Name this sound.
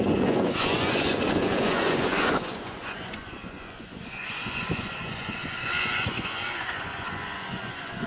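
motorcycle engine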